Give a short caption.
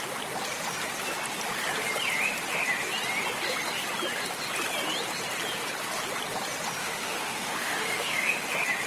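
Running water trickling steadily.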